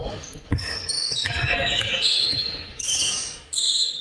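A basketball is dribbled on a hard gym floor, with one sharp bounce about three-quarters of a second in, heard with other knocks and high-pitched sounds of play in the hall.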